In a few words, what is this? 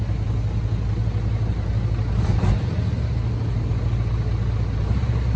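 diesel engine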